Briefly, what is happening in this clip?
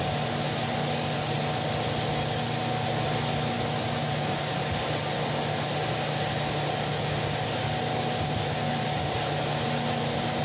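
Electric pedestal fan running: a steady whir with a constant low hum underneath.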